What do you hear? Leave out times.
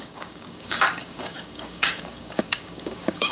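Children eating: scattered clinks of a metal spoon and chopsticks against bowls and plates, with chewing in between.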